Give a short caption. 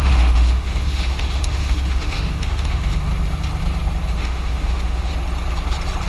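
Engine and road rumble heard inside the cab of a moving old truck.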